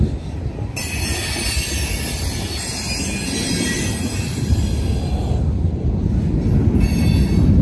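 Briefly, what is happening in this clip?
Norfolk Southern freight cars, including autoracks, rolling past close by with a steady low rumble of wheels on rail. High-pitched wheel squeal comes and goes in several stretches.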